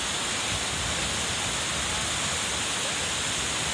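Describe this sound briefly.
Steady rushing of a muddy river in flood after heavy rain, the Katsura River churning through rapids and pouring over a weir.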